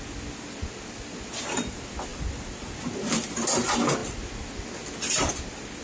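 Handling noise: rustling and low bumps as the camera rubs against clothing, with a few sharp clicks and knocks, the loudest around the middle and near the end.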